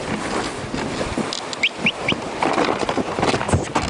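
Sled and Alaskan Malamute sled dogs ploughing through deep snow: a steady crunching hiss with many small scrapes and crackles, and three short rising squeaks about two seconds in.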